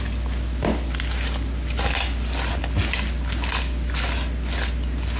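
Salad being tossed in a ceramic bowl with a silicone-tipped utensil: soft rustling and crunching of leaves and toppings, with a few short clicks of the utensil on the bowl, the sharpest about half a second in. A steady low hum lies underneath.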